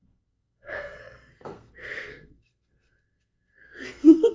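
A woman gasps twice, with two sharp breaths about a second apart. Near the end comes a short burst of laughter.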